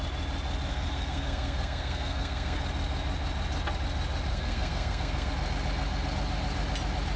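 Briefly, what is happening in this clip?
Heavy diesel earthmoving machinery running steadily.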